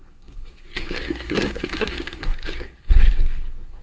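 Handling noise near the microphone: rustling and small clicks for a couple of seconds, then a loud dull thump about three seconds in that fades out.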